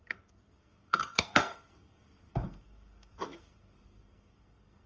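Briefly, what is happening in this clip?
Metal clinking and scraping as long stainless tongs work against a stainless steel tray and wire rack.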